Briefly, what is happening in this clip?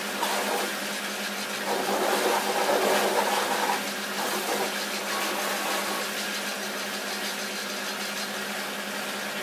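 High-pressure water jet hissing against a lifted car's underbody and wheel arches and onto the wet concrete floor, swelling and easing as the jet moves. A steady hum from the pressure washer's motor-driven pump runs underneath.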